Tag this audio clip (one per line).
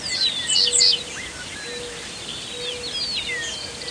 ambience
birds
country
doves
morning
peaceful